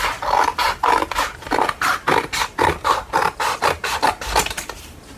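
Scissors snipping through thin cardboard in a quick run of short cuts, about four a second, growing fainter near the end.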